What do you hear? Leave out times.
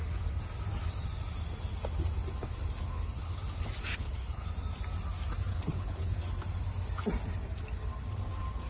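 A steady, high-pitched insect chorus over a low rumble, with a few faint clicks and short chirps.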